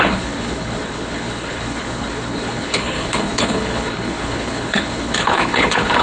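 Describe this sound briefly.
Small utensil clinking and tapping against glass canning jars and the metal canner.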